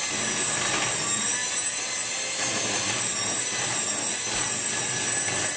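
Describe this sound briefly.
Handheld electric mixer running steadily, its beaters whipping boiled potatoes with milk and butter into mashed potatoes in a bowl. The motor's high whine wavers slightly as the beaters work through the mash.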